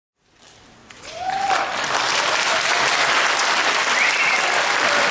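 Audience applauding: the clapping starts about half a second in, swells to full within about two seconds and holds, with a few voices shouting over it.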